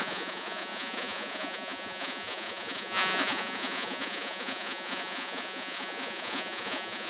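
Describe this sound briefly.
Steady running noise of factory machinery.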